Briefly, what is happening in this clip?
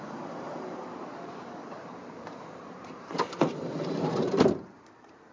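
A minivan's sliding side door being pulled shut.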